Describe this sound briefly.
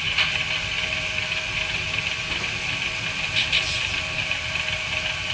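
Tsunami TSU-1100 sound decoder in a model Pacific Electric trolley playing through its miniature speaker.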